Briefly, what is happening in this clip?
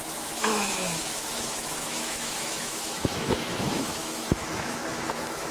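Shower running, its spray hissing steadily onto the tub.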